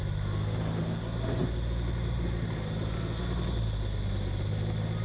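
A vehicle engine running slowly at low revs, a deep steady hum whose pitch shifts slightly, with a steady high-pitched whine above it.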